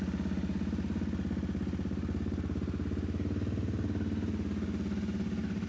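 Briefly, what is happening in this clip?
Honda CRF250L's 250 cc single-cylinder engine idling steadily through its Yoshimura aftermarket exhaust.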